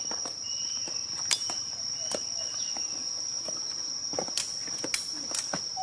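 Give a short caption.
Outdoor insect chorus: one insect's steady high-pitched buzz running without a break.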